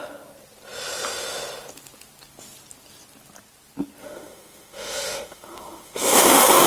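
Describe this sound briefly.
A person eating spicy instant noodles: soft breathy sucking sounds and a few faint clicks.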